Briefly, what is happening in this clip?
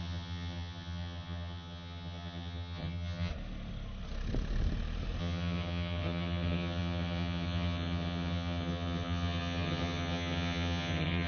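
John Deere 5305 tractor's three-cylinder diesel engine running steadily under load as it pulls a heavily overloaded trolley.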